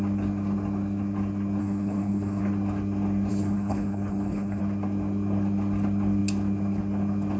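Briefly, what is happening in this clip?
Midea front-loading washing machine's drum motor running as the drum turns the wet load of clothes.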